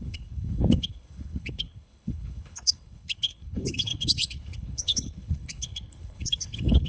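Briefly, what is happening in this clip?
European goldfinch chattering: rapid runs of short, repeated twittering call notes, the excited 'bitbita' call used to stimulate caged goldfinches. A low rumble with several dull thumps runs underneath.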